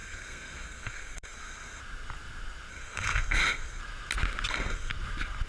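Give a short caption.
A boat's engine running with a steady hum and low rumble.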